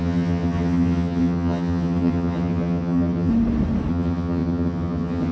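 Freight train flatcars rolling past, a steady rumble of wheels on rail with a held hum through the middle, and a single sharp knock near the end.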